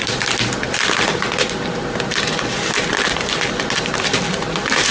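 Small clear plastic zip-lock bags of round diamond-painting drills crinkling as they are handled and pinched, with short irregular clicks and crackles throughout.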